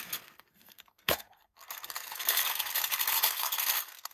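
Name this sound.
candy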